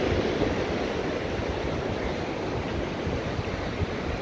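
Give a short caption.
Rough sea surf washing against the seawall and beach, a steady rushing noise, with wind buffeting the microphone.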